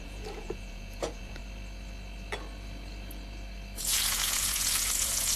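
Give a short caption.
Hot oil in a steel wok, quiet apart from a steady low hum and a few faint ticks.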